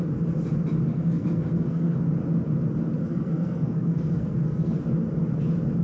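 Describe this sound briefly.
A steady hum runs throughout, with a run of light clicks and ticks from small tools and parts being handled on a soldering bench.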